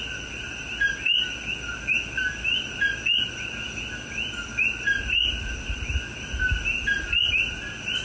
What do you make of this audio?
Soundscapes > Nature
Sitting on the back deck in the big island of Hawaii recording the night sounds. Recorded on my phone.